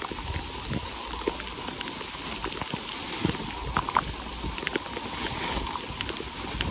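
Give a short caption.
Footsteps swishing through tall wet grass and brush, with irregular soft thuds of boots and scattered sharp clicks.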